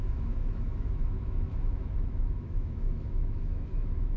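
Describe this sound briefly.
Intercity coach's diesel engine idling steadily, heard from the driver's cab.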